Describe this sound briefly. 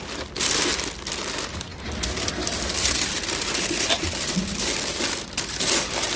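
Clear plastic bag and white tissue paper crinkling and rustling as they are handled and folded inside a cardboard shoe box.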